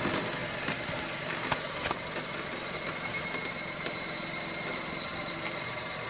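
Car engine running at a steady idle while a car with a wheel off a dirt track is worked back onto it. A steady high-pitched whine runs alongside.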